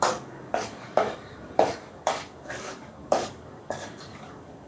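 Thick fruit paste cooking in a steel pot on low heat: a string of short, sharp plops and clicks, roughly two a second.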